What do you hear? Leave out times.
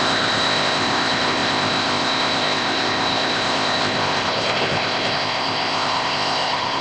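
Helicopter fitted with pontoons running steadily at speed.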